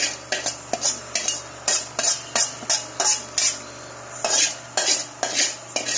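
Metal spatula scraping cooked ground pork out of a wok into a stainless steel stockpot: quick repeated scrapes and clinks of metal on the pan, about three a second, with a brief lull a little past the middle.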